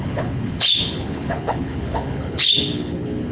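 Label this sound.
starling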